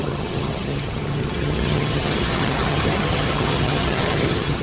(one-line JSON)
{"title": "Unnamed Road, Gdańsk, Polska - Mewia Łacha", "date": "2018-06-18 12:47:00", "description": "This sounds were recirding during the soundwalks organised during the project: Ucho w wodzie.( Ear in the water.) This is a place of nature reserve, where normally walks are forbidden, but walked there with guardes who watched out the birds nests.", "latitude": "54.35", "longitude": "18.94", "altitude": "4", "timezone": "GMT+1"}